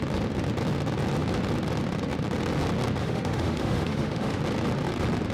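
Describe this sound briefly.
Dense barrage of daytime fireworks, with crackling stars and coloured smoke shells going off so rapidly that the reports merge into one continuous rumbling crackle.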